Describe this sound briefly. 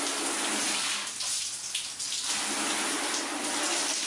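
Garden hose running a stream of water onto a car bonnet.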